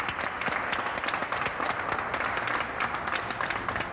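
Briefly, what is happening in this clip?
Applause.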